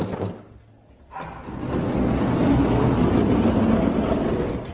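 Diecast toy monster trucks rolling and rattling down an orange plastic Hot Wheels track, a steady rumble that starts about a second in.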